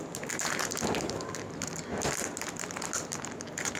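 Plastic ice-cream wrapper crinkling as it is bitten and torn open by hand, in irregular crackles that are loudest about half a second in and again a little after two seconds.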